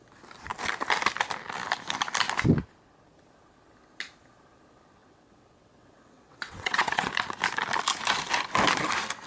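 Close crinkling and rustling of something being handled, in two bursts of two to three seconds; the first ends in a dull thump, and a single click falls between them.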